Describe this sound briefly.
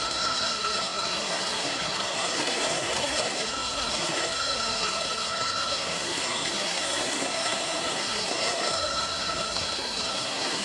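Old red tractor's engine running at low speed as the tractor creeps forward to be loaded onto a flatbed trailer.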